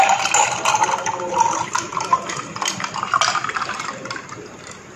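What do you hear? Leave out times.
Chilled jamun juice pouring from a glass jug into a drinking glass, splashing as the glass fills, with sharp clinks of ice cubes.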